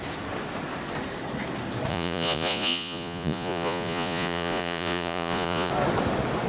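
Footsteps and indistinct voices of a group walking through a building, with a run of three sharp clicks in quick succession about two seconds in and a smaller click a second later.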